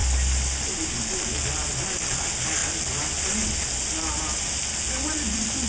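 Prosciutto-wrapped tuna and shrimp frying in butter in a skillet on high heat: a steady sizzle.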